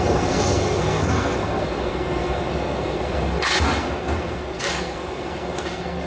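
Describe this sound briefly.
Metal workshop noise: scattered sharp clanks and knocks of steel parts being handled, over a steady machine hum.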